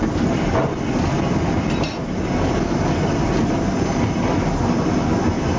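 LNER Class A4 steam locomotive Sir Nigel Gresley under way, heard from its footplate: a loud, steady rattle and roar of the engine and its wheels on the track, with the firehole door open on the fire.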